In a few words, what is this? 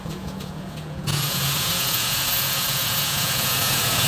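power tool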